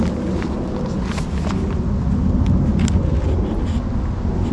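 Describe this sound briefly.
Wind buffeting the microphone, a steady low rumble, with scattered faint light clicks.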